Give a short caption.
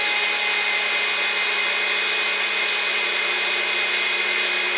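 The 10,000 psi hydraulic power unit of an OTC 100-ton gear puller running steadily, driving the puller's ram out.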